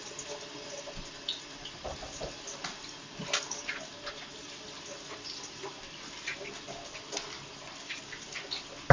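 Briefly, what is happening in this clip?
Kitchen tap running into a sink as dishes are rinsed under it, with light clinks of the dishes.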